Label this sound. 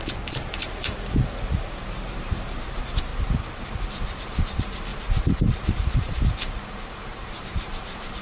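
sandpaper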